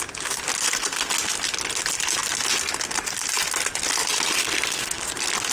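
Clear plastic toothbrush wrapper crinkling and crackling as it is handled and pulled open by hand, a continuous stream of small crinkles.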